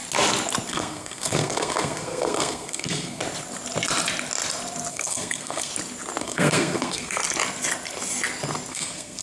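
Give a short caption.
Close-miked eating sounds: chewing and wet mouth smacks and clicks from mouthfuls of rice and chicken curry eaten by hand, coming irregularly throughout, with fingers squishing and mixing rice on the plate.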